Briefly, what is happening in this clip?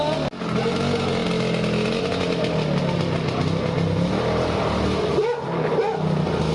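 Two-stroke single-cylinder engine of a Lambretta 150 scooter running.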